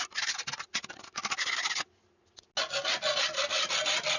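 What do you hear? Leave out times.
A metal putty knife scraping dried concrete off the edge and base of a freshly cast concrete step, in runs of quick strokes separated by short pauses.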